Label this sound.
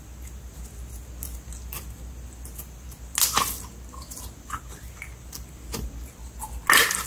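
slime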